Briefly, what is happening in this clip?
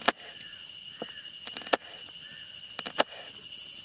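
Cutting strokes.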